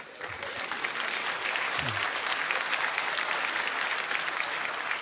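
Audience applauding, a crowd of hands clapping that swells within the first half-second and then holds steady.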